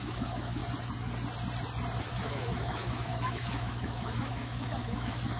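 Boat engine running with a steady low hum, under a hiss of water.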